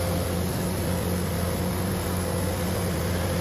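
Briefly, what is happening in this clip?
Kubota DC105 rice combine harvester running steadily under load, its diesel engine and threshing machinery making a continuous low drone with a constant higher whine.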